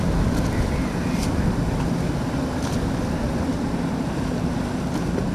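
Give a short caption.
Motorboat engines running steadily under a rush of water, with wind buffeting the microphone.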